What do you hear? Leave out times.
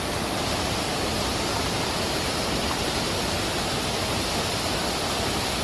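Stream water rushing over rocks, a steady full hiss.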